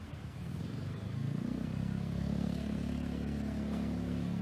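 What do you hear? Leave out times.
A motor vehicle's engine passing by.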